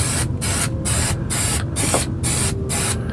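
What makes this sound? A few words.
aerosol spray can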